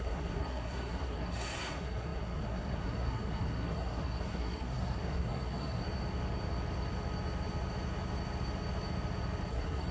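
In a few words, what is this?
diesel locomotive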